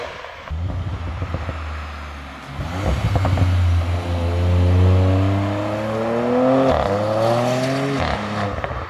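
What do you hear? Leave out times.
Audi RS5 B9's twin-turbo 2.9-litre V6, tuned to 540 PS and running through an aftermarket exhaust with downpipes and 200-cell metal catalysts, accelerating hard on the road. The engine note climbs in pitch and drops back at each gear change, several times over.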